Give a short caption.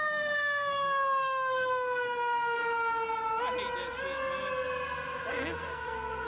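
Emergency vehicle siren wailing.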